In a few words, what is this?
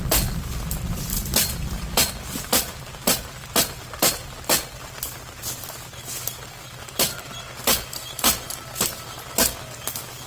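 hand tool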